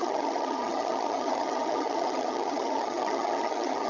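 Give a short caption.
Muddy rainwater runoff pouring from a small gully into a flooded ditch, a steady rushing and churning of water.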